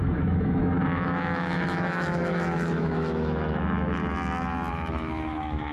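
Radial engine and propeller of a North American T-6 Texan running loud at high power in an aerobatic pass. The pitch slowly falls as the aircraft goes by.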